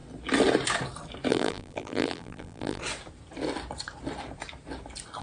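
Tortilla chip with guacamole being chewed, a regular run of crisp crunches.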